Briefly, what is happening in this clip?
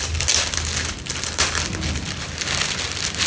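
Plastic packaging crinkling and rustling as parcels are handled and unwrapped, a plastic mailer bag and the clear plastic bag around a sweatshirt.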